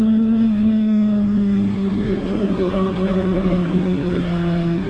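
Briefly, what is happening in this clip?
Honda CBR600RR's 600cc inline-four engine at a steady cruise with wind rush.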